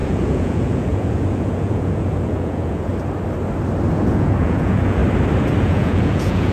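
Pacific Ocean surf breaking on a sandy beach: a steady low rushing roar that swells and brightens about four and a half seconds in as a wave breaks and washes up the shore.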